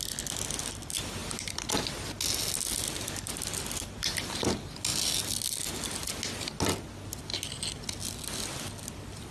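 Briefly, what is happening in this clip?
Snap-off utility knife blade cutting into bars of soap: a string of crisp cuts and scraping strokes.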